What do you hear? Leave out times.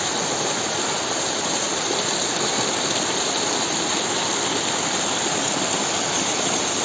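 Mountain stream rushing over stones in shallow rapids: a steady wash of water noise.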